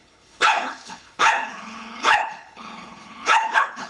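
Small Pomeranian barking sharply about five times, with a low growl held between the barks, as the dogs square off.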